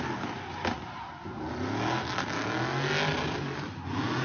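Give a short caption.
Chevrolet Silverado pickup's engine revved hard and held at high rpm.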